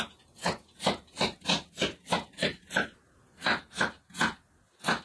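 Big kitchen knife slicing a daikon radish thinly, each cut ending on a wooden cutting board: about fourteen chops, two to three a second, with short pauses around the middle and near the end.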